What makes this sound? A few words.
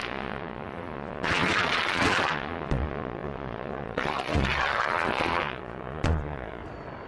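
explosions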